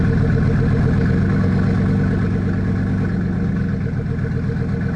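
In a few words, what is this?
car engine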